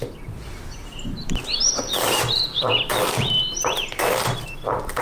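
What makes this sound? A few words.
knife chopping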